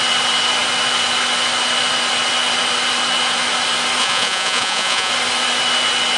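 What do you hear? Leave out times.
Heat gun blowing steadily with a thin high whine.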